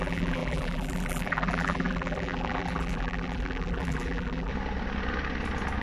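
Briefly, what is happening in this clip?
Helicopter in flight with a steady rotor chop and engine hum, slowly fading as it flies away.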